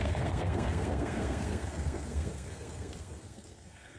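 Thunder rumbling over a steady hiss of rain, starting suddenly and fading away over a few seconds.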